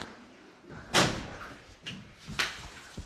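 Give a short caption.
A door slamming and several loud bangs and thuds.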